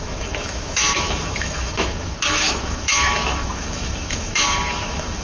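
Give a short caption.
Metal wok spatula knocking and scraping against a wok, about six sharp strikes with a short metallic ring. The strokes come from stirring cornstarch slurry into the simmering braising liquid, with a faint sizzle underneath.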